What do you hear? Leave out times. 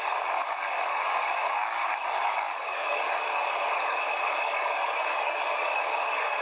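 Quad bike riding over rough ground.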